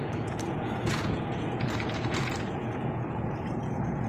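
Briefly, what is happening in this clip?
Steady road and engine noise inside a moving vehicle's cabin.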